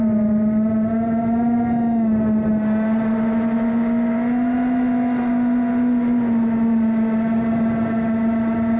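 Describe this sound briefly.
Small FPV quadcopter's (GEPRC Smart 35) motors and propellers whining, heard through the onboard camera, the pitch wavering up and down with the throttle.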